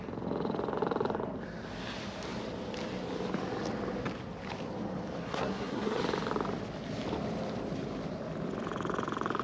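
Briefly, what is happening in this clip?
Orange-and-white cat purring steadily while being stroked on the head and chin, a sign of contentment.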